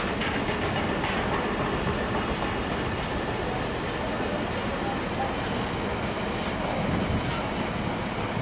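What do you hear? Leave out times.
Container flat wagons of a long intermodal freight train rolling steadily past, a continuous rumble and clatter of wheels on the rails.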